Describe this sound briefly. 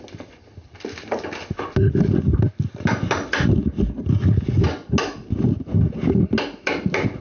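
Hand tools knocking and scraping at a log wall, loosening old chinking and rotten log pieces.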